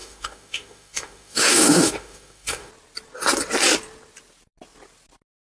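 Close-miked eating sounds from a piece of fish in red chili sauce, handled with plastic-gloved hands, pulled apart and bitten: a few small wet clicks in the first second, a louder wet burst a little under two seconds in, and another from about three and a half to four seconds in.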